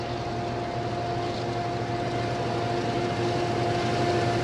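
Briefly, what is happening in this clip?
Diesel-hauled freight train approaching and passing.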